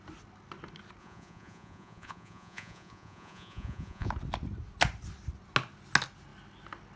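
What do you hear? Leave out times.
Scattered sharp clicks and knocks of cordless drills and screwdrivers being handled and set down.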